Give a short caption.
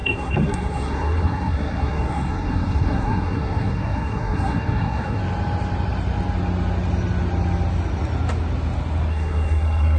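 Power liftgate of an Infiniti QX80 opening: three quick warning beeps, a sharp latch click.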